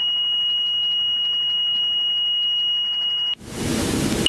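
Robinson helicopter's low rotor RPM warning horn, a steady high tone heard over the intercom as rotor RPM decays at the bottom of a practice autorotation touchdown. About three and a half seconds in it breaks off for roughly a second of loud rushing noise, then comes back briefly.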